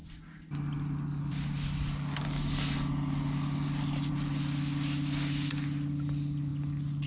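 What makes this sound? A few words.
trolling motor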